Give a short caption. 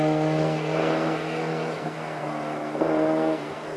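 Rally car's engine running hard on a gravel stage, fading as it pulls away.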